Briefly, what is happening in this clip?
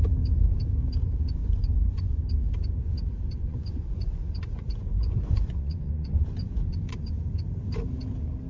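Car driving slowly, heard from inside the cabin: a steady low engine and road rumble.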